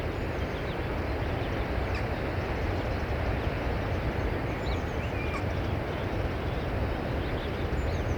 Early morning. Waves in background and bird songs.
Tôt au matin. Bruit des vagues et chants des oiseaux.